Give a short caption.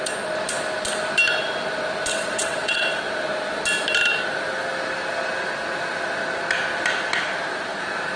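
Hand hammer striking a steel workpiece held in tongs on an anvil while forging a chisel, with sharp ringing metallic blows. A couple of separate blows come first.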